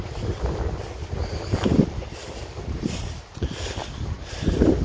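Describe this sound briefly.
Wind rumbling on the phone's microphone.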